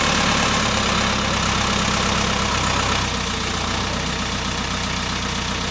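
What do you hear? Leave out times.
Apollo 85 hp tractor's diesel engine running steadily while its front-end loader digs into a soil pile.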